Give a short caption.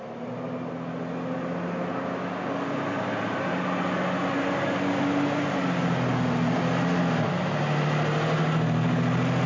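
A fire engine's diesel engine drones as the truck approaches, passes close by and pulls away.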